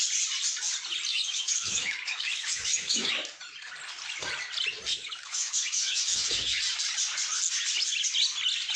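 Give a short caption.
A flock of budgerigars chattering and warbling continuously, a dense high twittering that dips briefly a couple of times.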